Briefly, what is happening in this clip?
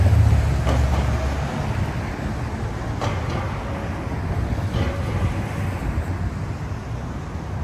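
City street traffic: steady road noise of passing vehicles.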